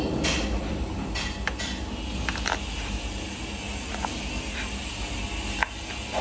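Kitchen knife cutting through soft pork sausage and knocking on a wooden cutting board: a string of short, sharp taps at irregular spacing, over a steady low hum.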